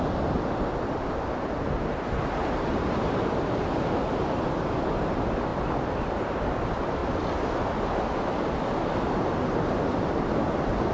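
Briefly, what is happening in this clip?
Surf breaking steadily on a sandy beach, with wind buffeting the microphone.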